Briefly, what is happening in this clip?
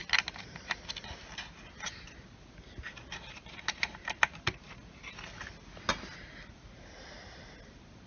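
Scattered small clicks and taps of hand and screwdriver work on an opened EST Genesis ceiling speaker strobe, its plastic housing and metal speaker frame being handled.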